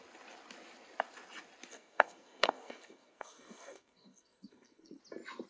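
A few sharp knocks of cooking work, the two loudest about half a second apart near the middle, with small birds giving a quick run of short high chirps near the end.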